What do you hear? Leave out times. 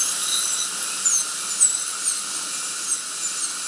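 High-speed dental handpiece with a bur cutting tooth enamel: a steady high whine whose pitch wavers as the bur bears on the tooth.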